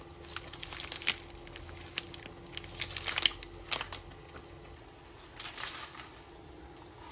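Plastic wrapper of a packet of dried pasta crinkling and crackling as it is handled and opened, in a run of sharp crackles through the first half, with a few more later on.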